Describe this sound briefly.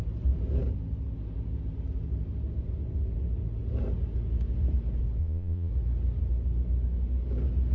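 Car interior noise while driving: a steady, low engine and tyre rumble, with a few faint knocks.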